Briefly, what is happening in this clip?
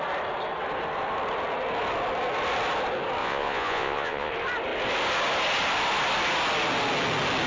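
Loud jet engine noise from an F-16 fighter flying an aerobatic display.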